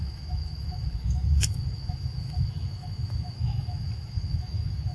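Steady high-pitched drone of crickets or similar insects, with a faint regular chirp about three times a second and a low rumble underneath. A single sharp click about one and a half seconds in.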